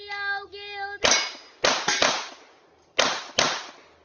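Handgun fired five times at steel and paper targets: three quick shots, a short pause, then two more, each a sharp crack with a ringing tail. A steady pitched tone sounds for about a second before the first shot, and another starts near the end.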